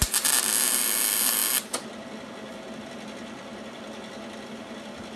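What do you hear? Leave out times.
MIG welder laying a run of short tack or stitch welds on the steel body of a 1950 Plymouth.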